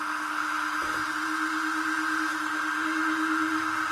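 ToolkitRC M8S charger's cooling fans running at high speed, a steady whir with a constant hum-like tone under it. They run this fast because the charger is working under a heavy charge load of about 18 amps.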